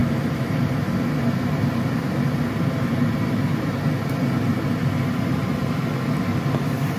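Steady low rumble of a wok steamer on a lit stove, with water boiling under the plate of chicken.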